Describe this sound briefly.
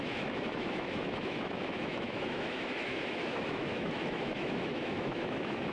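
Steady rumble of a moving passenger train's coaches running along the track, with wind buffeting the microphone held out of an open coach window.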